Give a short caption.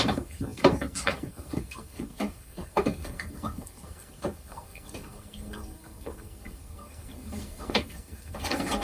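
Boris Brown hen settled in a straw-lined nest box, with rustling and crackling of the nesting straw coming in several bursts, and a few faint soft low calls between them.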